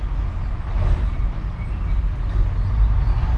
all the mornings of the ... - jun 18 2013 tuesday 07:06